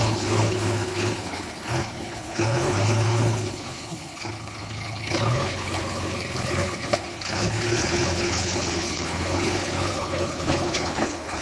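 Diesel engine of a JCB 3DX backhoe loader running under working load, its revs surging and easing as the loader bucket pushes soil and the machine drives back and forth. A few clunks come through over the engine.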